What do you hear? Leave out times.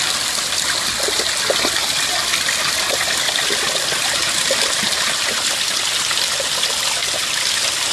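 A thin stream of water trickling over a layered rock ledge and splashing into a shallow pool, a steady splashing hiss.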